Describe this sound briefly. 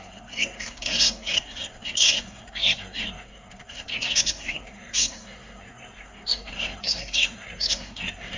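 A flock of budgerigars chirping and chattering, with many short, sharp calls coming irregularly and overlapping. A faint steady high-pitched tone runs underneath.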